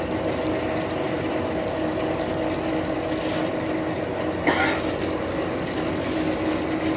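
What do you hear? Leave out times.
Steady humming drone of the forge running, with a few light metal clinks as tongs and hot steel are set on the anvil.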